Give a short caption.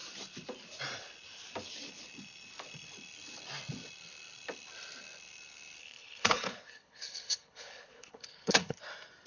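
A man's strained breathing and grunting as he convulses.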